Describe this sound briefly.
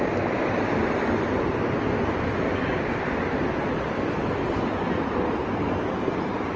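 Steady outdoor traffic noise with indistinct voices in the background.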